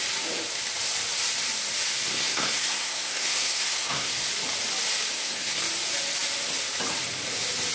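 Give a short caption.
Shredded cabbage sizzling in a hot non-stick kadhai over a gas flame.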